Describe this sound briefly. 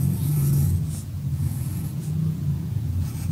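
Pencil scratching on paper in several short drawing strokes, over a steady low hum.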